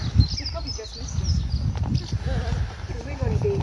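Indistinct chatter of a small group of people outdoors, over a low rumble of microphone handling as a phone camera is swung around.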